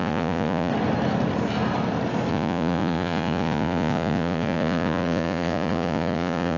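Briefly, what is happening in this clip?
Steady city street noise, mostly traffic driving past, with an even low hum under it.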